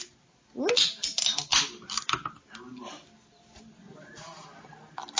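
Ring-pull aluminium can of carbonated soda being opened: a sharp crack and brief hiss as the tab breaks the seal, followed about a second later by a quick cluster of clicks and taps, with one more click near the end.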